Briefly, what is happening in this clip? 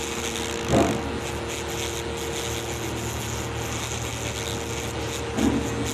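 Small battery-powered DC motor spinning a sandpaper disc, running with a steady hum while the disc rasps against a piece of white cement.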